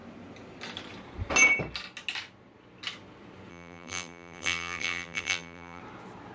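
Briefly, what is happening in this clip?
Marbles clicking and clattering along a translucent plastic marble run track, in a run of irregular clinks.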